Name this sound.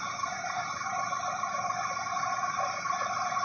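cotton picker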